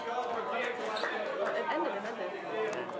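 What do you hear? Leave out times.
Many people talking at once: a crowd's overlapping chatter, with no single voice standing out.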